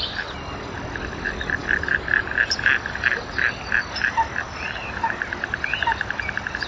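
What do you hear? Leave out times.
Frogs trilling in long, fast-pulsed bouts at one steady pitch, several voices overlapping.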